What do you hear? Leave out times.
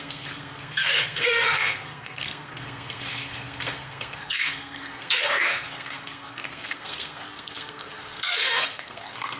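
Copper winding wire being hand-wound onto a toroidal transformer core.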